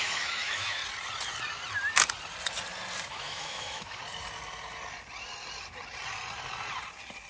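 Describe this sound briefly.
Six-wheeled Fayee FY004A RC army truck driving through mud and shallow water: its small electric motor and gears whir, mixed with splashing from the wheels.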